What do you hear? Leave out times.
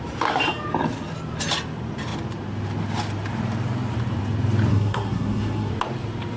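Steel pots, plates, bowls and lids clinking and knocking as they are handled and set down, with sharp clinks scattered throughout.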